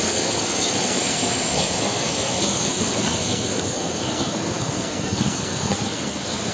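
Cicadas droning in a steady high buzz, with short falling chirps repeating about once a second, over a steady broad rushing noise.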